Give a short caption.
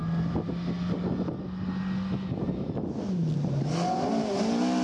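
Rally car engines at hard throttle on a stage.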